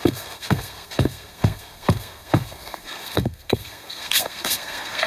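Footsteps at a steady walking pace, about two a second, on frozen, snow-dusted forest ground, with a few lighter knocks and rustling near the end.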